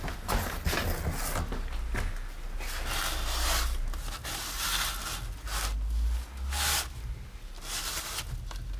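Rustling and scraping handling noise, a series of swishes coming every second or two, as hands rub over a motocross helmet.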